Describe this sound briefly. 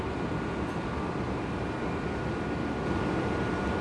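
MR-63 rubber-tyred metro train running past along the platform, a steady rumble of the train in motion.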